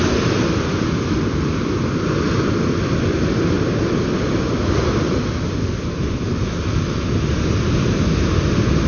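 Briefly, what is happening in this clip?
Sea surf breaking on the shore.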